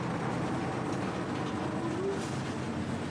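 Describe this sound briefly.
A machine running steadily with a low hum.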